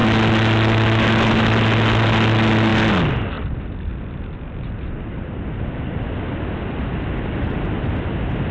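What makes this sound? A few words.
model airplane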